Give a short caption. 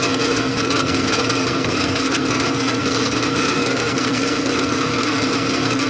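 Drill press motor running with a steady hum while a bit drills the tap-drill hole into a small metal block held in a machine vise.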